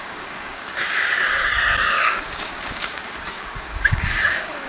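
White stork chicks in the nest giving hoarse, raspy begging calls in two noisy bouts, the first and longest about half a second in. A flurry of wing-flapping comes about three and a half seconds in.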